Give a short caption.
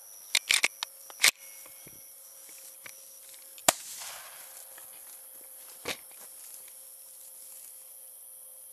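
A volley of rifle shots at running feral hogs.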